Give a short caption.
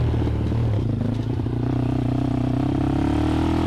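Dirt bike engine running loud and close, its pitch climbing and dropping again and again as the rider accelerates and eases off.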